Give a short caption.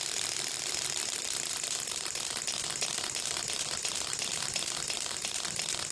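A six-cylinder rotary Ringbom Stirling engine is running fast, giving a steady, rapid clatter of clicks as each piston works against its free displacer and knocks it back and forth.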